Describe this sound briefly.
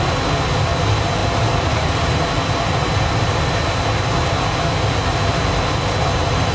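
TRUMPF TruLaser 3030 laser cutting machine running through its automatic nozzle change and beam centering: a steady, loud rushing hiss with a faint high whine.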